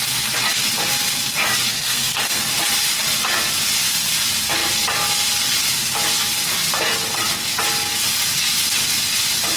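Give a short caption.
Sliced purple onions sizzling steadily in hot coconut oil in a pan while left to rest.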